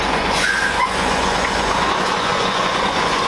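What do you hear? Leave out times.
Heavy diesel tractor-trailer running and pulling away, a steady loud engine and rolling noise.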